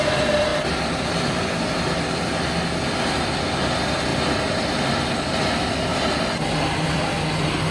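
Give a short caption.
Workshop machinery running steadily, a continuous mechanical noise with steady hums whose pitch changes a few times.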